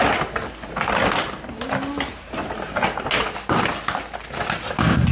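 A paper gift bag being opened and rummaged through, rustling and crinkling in short irregular bursts, with a louder rustle or knock about four and a half seconds in.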